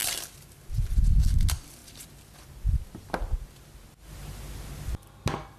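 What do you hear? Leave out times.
Kohlrabi leaves being pulled from their stalks and handled over a bowl, with tearing and crinkling of fresh leaves.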